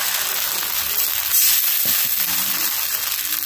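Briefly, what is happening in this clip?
Rice-flour and milk pitha batter hitting a hot, oiled iron kadai and sizzling.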